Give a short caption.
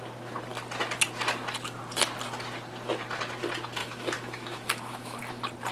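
Person chewing crunchy tortilla chips: irregular sharp crunches and crackles.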